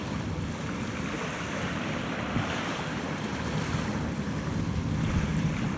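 Wind buffeting the microphone over water washing along the shore, with the low, steady drone of a fishing boat's engine passing at a distance.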